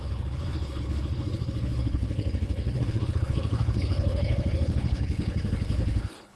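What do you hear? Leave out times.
Royal Enfield single-cylinder motorcycle engine running with a steady low beat as the bike rides up, growing louder as it approaches.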